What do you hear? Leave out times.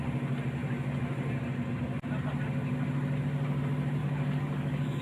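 Mercedes-Benz OF 1623 bus's front-mounted diesel engine running at a steady cruise, heard from inside the cabin with road noise, as a steady low drone.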